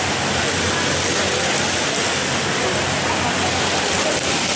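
Heavy rain falling steadily on a wet road, an even hiss that gets a little louder near the end.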